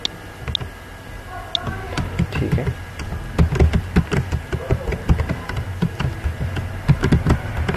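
Computer keyboard keys being typed in irregular, uneven keystrokes, sharp clicks at varying spacing. A low hum swells briefly near the end.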